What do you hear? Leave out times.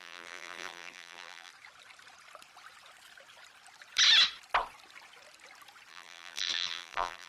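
Shallow stream trickling over rocks.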